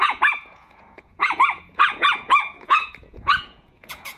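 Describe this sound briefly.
Ten-week-old Chihuahua puppies yapping in short, high-pitched barks as they play.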